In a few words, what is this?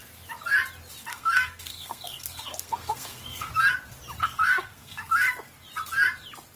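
chicken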